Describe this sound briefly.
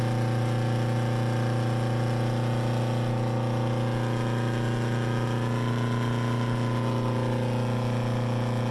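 V8 diesel engine of an old semi tractor pulling steadily down the road, heard from inside the cab: a loud, even drone.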